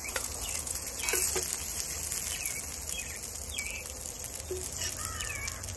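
Birds chirping outdoors in short, scattered calls, with a quicker run of calls about five and a half seconds in, and a few light scrapes of a spatula in a cast iron skillet as food is dished out.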